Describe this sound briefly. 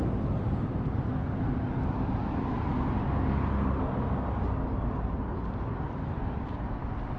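City street traffic.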